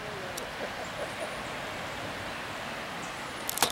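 Steady rushing of river rapids. A few sharp knocks and rattles near the end come from the camera being handled.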